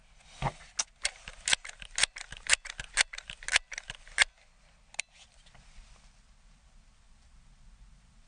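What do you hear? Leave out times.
Crosman 1322 multi-pump pellet pistol being cocked, loaded and pumped.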